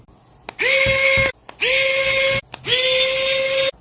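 A small electric motor runs in three short bursts, each under a second, rising briefly in pitch as it starts, then holding a steady whine with a hiss, with a light click before the first.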